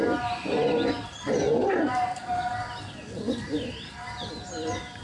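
Puppies growling in rough play, three loud short bursts in the first two seconds, then quieter, broken growls.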